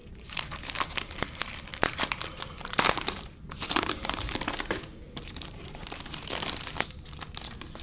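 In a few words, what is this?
foil wrapper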